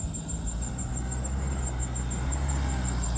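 Mahindra Thar SUV engine running as it drives over loose dirt, its steady low note growing louder as it comes close past.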